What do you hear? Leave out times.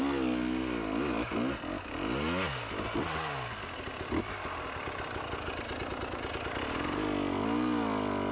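Motorcycle engine running under way.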